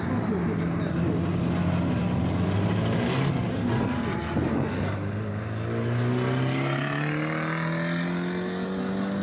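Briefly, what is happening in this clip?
Racing car engines revving hard on a dirt track. One engine climbs steadily in pitch.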